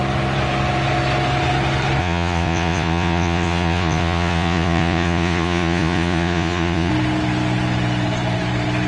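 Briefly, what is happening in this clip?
VST Shakti Mitsubishi mini tractor's diesel engine running steadily under load, driving a heavy rotavator that tills the soil.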